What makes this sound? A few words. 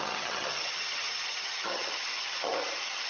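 demolition hammer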